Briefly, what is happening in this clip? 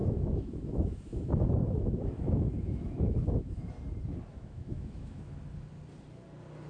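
Wind buffeting the microphone.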